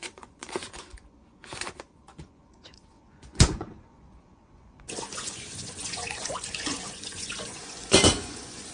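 Bottles and packets in a refrigerator door pocket clicking and rattling as they are handled, then the fridge door shut with a sharp thump about three and a half seconds in. After that a kitchen tap runs steadily into the sink, with one loud clatter of kitchenware near the end.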